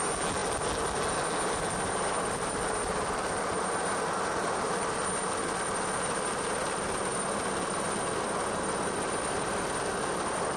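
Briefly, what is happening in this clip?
Helicopter engine and rotor noise heard from aboard: a loud, steady, unchanging drone.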